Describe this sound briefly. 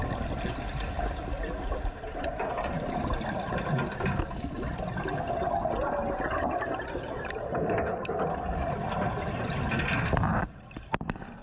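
Water sloshing and gurgling in a continuous, uneven wash.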